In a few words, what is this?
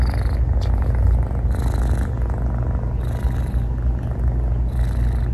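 cat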